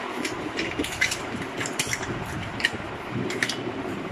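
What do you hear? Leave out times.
Packaging of a new SSD being unwrapped and handled by hand.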